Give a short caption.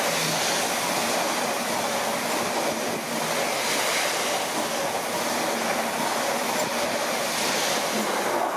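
Class 745 electric multiple unit (Stadler FLIRT) running past along the platform.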